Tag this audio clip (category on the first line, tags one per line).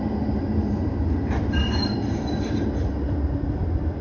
Sound effects > Vehicles
Tampere
field-recording
traffic
tram
city